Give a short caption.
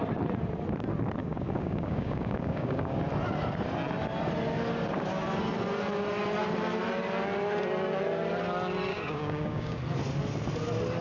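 A pack of Formula 3 cars' four-cylinder racing engines going past together on the opening lap, many overlapping engine notes rising and falling as the drivers work through the gears.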